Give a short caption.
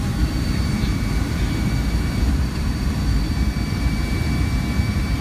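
Pratt & Whitney turbofan engines of a Boeing 757-200, heard inside the cabin beside the wing, spooling up for takeoff. A whine rises in pitch over a growing low rumble.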